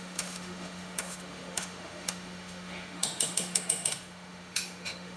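Metal spoon clinking against the side of a stainless steel pot while stirring a thick bean and vegetable stew, in scattered single knocks with a quick run of clinks a little past halfway. A steady low hum runs underneath.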